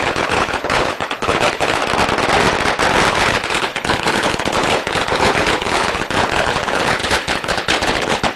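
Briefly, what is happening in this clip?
Strings of firecrackers going off in a continuous, rapid crackle of bangs.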